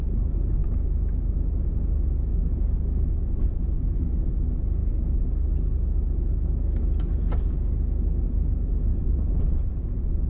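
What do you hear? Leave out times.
Steady low rumble of a truck's engine and tyres heard from inside the cab as it drives slowly along a snow-covered road, with a few faint knocks.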